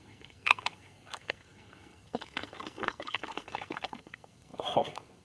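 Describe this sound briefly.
Plastic seasoning container being handled over a plate.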